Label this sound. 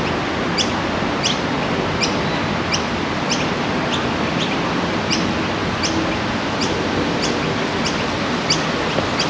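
bird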